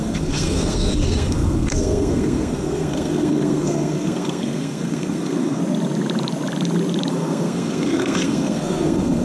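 Water sloshing around a plastic kayak, with a low rumble that fades out in the middle and returns near the end, and a couple of sharp taps, one just after the start and one about two seconds in.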